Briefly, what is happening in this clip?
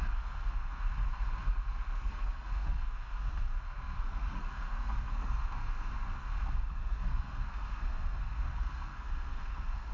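Exhaust of a 2015 Jeep Grand Cherokee EcoDiesel's 3.0-litre V6 turbo-diesel, stage 2 tuned with the DPF and EGR deleted, running steadily while the vehicle drives on the road, mixed with a heavy wind rumble on the microphone.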